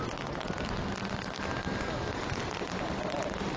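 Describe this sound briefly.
Steady rain falling, a dense patter of many small drops hitting wet surfaces.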